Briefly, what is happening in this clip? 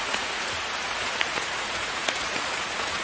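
Steady rain falling, with scattered sharper drop hits standing out now and then.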